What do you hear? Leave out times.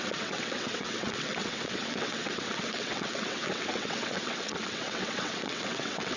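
Steady monsoon rain pouring down, with many separate drop hits standing out from an even hiss.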